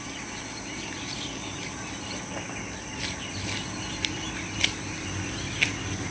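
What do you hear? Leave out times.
Insects chirring steadily in the undergrowth.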